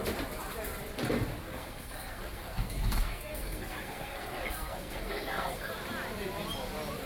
Yonghe, New Taipei City - Traditional markets